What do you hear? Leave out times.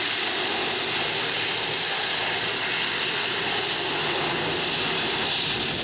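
Airbus A330-200's twin jet engines at taxi power as the airliner rolls past.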